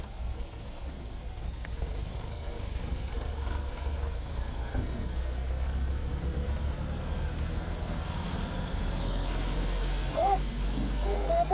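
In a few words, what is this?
car engine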